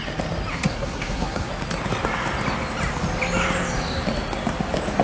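Hoofbeats of a ridden Anglo-Arabian mare moving over a sand arena, as a run of irregular soft knocks.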